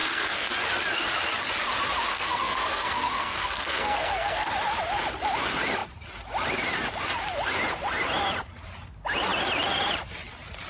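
Electric motor and gear whine of an Axial SCX10 RC rock crawler climbing a steep slope, its pitch wavering up and down with the throttle, over a rustle of dry leaves under the tyres. In the second half it cuts out briefly a few times as the throttle is let off.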